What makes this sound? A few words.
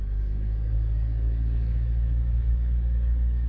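vehicle engine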